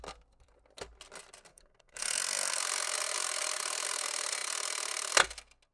Sound effects > Objects / House appliances
A toy toaster pushing down, timer runs and popping up.